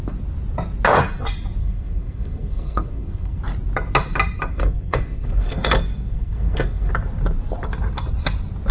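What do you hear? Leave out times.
Wind-wire retaining ring being wound into its groove on a hydraulic cylinder as the barrel is turned with a long steel bar: irregular metallic clicks and clanks of steel on steel.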